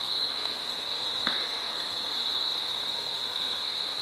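Crickets trilling steadily, one unbroken high-pitched note, with a faint brief sound about one and a half seconds in.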